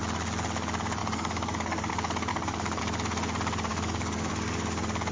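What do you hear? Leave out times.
News helicopter heard from on board: a steady low drone with a stack of overtones that holds level throughout, under a rushing noise.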